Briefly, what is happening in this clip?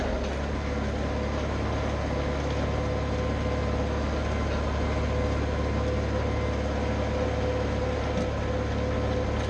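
Branson 4520 compact tractor's diesel engine running steadily as the tractor drags a box blade across loose dirt, heard close up from the machine.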